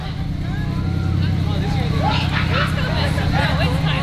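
Steady low rumble of an idling fire engine, with spectators chattering over it, fading up over the first second.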